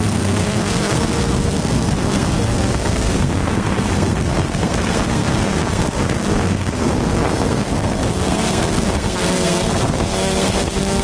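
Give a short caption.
Multirotor drone's electric motors and propellers buzzing steadily, heard from the camera mounted on the drone itself, with wind on the microphone.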